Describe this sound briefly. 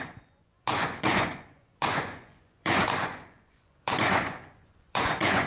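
Handgun shots echoing in an indoor shooting range: about a dozen sharp reports, many in quick pairs, each ringing out and dying away in the room before the next.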